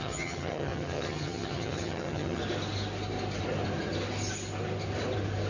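Automatic sugar packing machine running, its multihead weigher working steadily: a constant low machine hum with light mechanical clatter.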